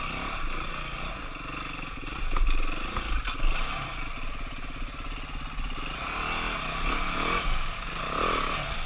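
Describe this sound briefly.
Dirt bike engine running under load along a trail, its revs rising and falling with the throttle.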